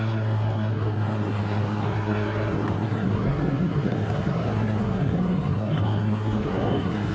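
Aerobatic propeller plane's piston engine droning at a steady pitch.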